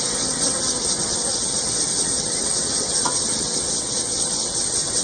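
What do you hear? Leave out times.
A steady, high-pitched insect chorus with a fine rapid pulse.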